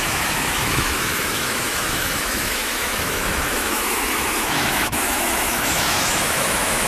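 Water rushing steadily down a tiered waterfall, a constant even rush of white noise.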